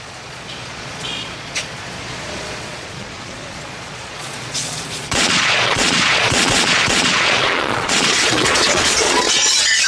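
Dramatised gunfire: after a quiet stretch, a sudden, loud volley of rapid revolver shots begins about halfway through, mixed with glass shattering and running on without a break.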